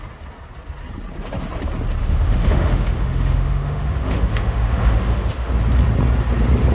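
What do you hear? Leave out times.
A car's engine and tyre noise heard from inside the moving car, with wind buffeting the microphone.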